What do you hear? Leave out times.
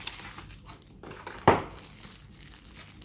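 Hands opening a small white cardboard box and unwrapping a clear plastic sleeve.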